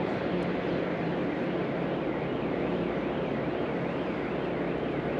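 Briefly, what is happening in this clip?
Diesel train approaching slowly: a steady engine hum with held low tones over a continuous rumble.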